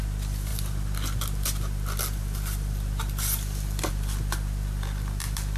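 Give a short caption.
Clear protective plastic film on a photo-etched metal fret crinkling and crackling as it is handled and peeled back: scattered short crackles and clicks.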